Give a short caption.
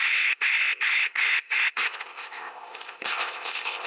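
A hunter's hand-blown duck call giving a long string of quacks, first quick and close together.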